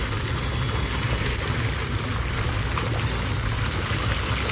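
Small fountain's vertical water jet splashing steadily back into its basin, with a steady low rumble underneath.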